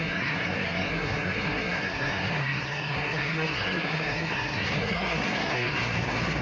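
A machine running steadily with a low hum and a noisy whirr, growing louder about five seconds in.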